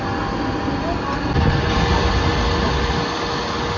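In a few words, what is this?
train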